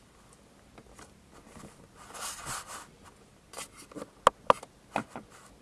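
Paper rustling as a printed paper cutout is slid across and pressed flat onto a notebook page, with a longer rustle about two seconds in and a few short taps near the end.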